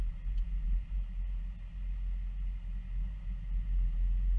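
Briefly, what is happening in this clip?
Car engine and road noise heard from inside the cabin while driving.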